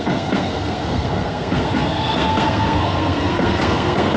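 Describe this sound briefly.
Keihan 3000 series electric train pulling away and accelerating.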